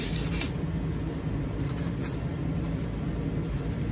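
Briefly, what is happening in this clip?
Fine-grit sandpaper rubbed by hand back and forth along a wooden shovel handle.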